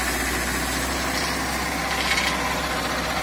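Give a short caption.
Tractor engine running steadily under load, pulling a super seeder through rice stubble: a constant, even drone with no breaks.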